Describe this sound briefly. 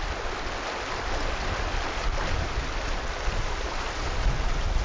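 River water rushing over a shallow rocky riffle.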